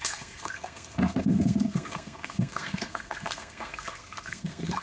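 A low-pitched animal call, loudest about a second in and lasting most of a second, with a few shorter calls after it. Light clicks of vegetables being set down on a metal tray run underneath.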